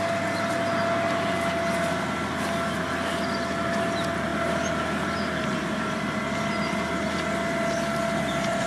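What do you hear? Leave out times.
Steady mechanical hum from dock operations carrying across the river: a constant mid-pitched whine with fainter higher tones above it, over a low drone.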